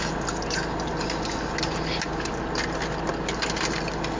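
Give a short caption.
Eating in a car: chewing, scraping and crinkling of food wrappers.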